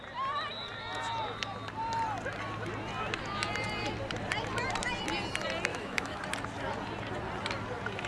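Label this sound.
air horn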